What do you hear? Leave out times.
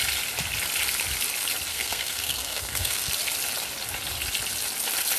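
Pieces of mutton snapper frying in hot oil in a cast-iron pot, a steady sizzle with small clicks from a metal fork turning them.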